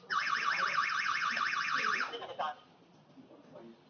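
Alarm system siren sounding a rapid, loud warbling tone for about two seconds, then cutting off: the alarm going off after the motion detector is tripped while the system is armed.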